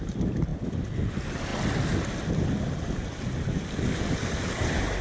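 Small waves washing in over shallow sand at the shoreline, with wind buffeting the microphone. A wave swells and rushes through from about one and a half seconds in until near the end.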